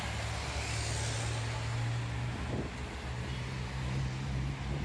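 Steady low hum of a running engine under a constant hiss, with two brief rising sounds about two and a half seconds in and near the end.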